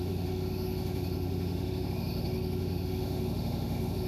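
2005 Ford Mustang GT's V8 idling steadily shortly after a cold start, heard through a Pypes off-road H-pipe and Pypes Violator axle-back mufflers. The pitch and level stay even, with no revving.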